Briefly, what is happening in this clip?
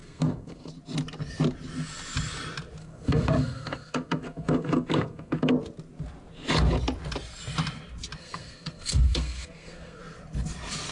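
Irregular knocks, clicks and scrapes of a 12 mm socket and needle-nose pliers working a plastic shock-absorber peg out of its mount on a front-loading washer's frame.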